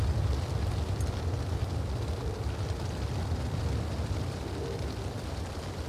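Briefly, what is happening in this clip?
Twin-engine jet airliner on a rain-soaked runway, its loud engine noise and spray fading steadily as it moves away, with rain.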